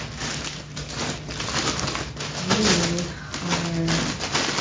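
Black plastic mailer bag crinkling and rustling as it is handled. Two short hummed sounds from a woman's voice come about two and a half and three and a half seconds in.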